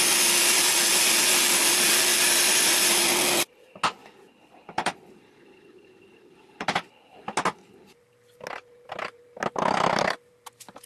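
A band saw runs and cuts a small wooden block: a steady rush with a constant motor hum. It cuts off suddenly about three seconds in. Then a hand chisel works notches in the wood, with a few sharp isolated clicks and, near the end, short scraping bursts.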